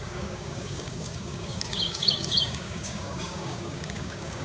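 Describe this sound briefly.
Outdoor ambience.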